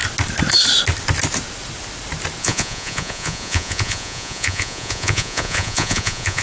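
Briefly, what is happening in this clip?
Typing on a computer keyboard: a long run of irregular keystrokes in bursts with short pauses between words.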